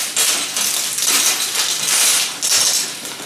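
Lego bricks and their plastic bags being handled during a build: a string of short rustling, crackling bursts with light clicks of small plastic pieces.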